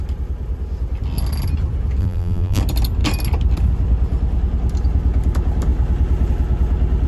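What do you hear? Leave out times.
Reefing line being hauled in through the blocks and deck organiser of a sailboat's single-line reefing system, pulling the mainsail down to a reef.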